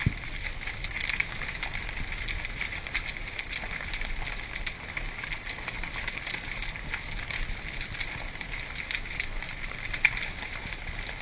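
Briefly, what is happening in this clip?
Underwater kelp-forest ambience: a steady crackling and fizzing, the snapping of shrimp, with scattered sharper clicks and a low rumble.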